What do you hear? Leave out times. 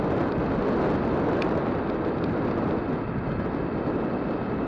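Steady, loud wind rush on the microphone of a moving vehicle, mixed with road and traffic noise.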